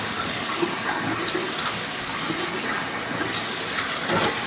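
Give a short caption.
Bathroom tap running steadily into a sink, with intermittent splashing as hands rinse leftover shaving lather off the face.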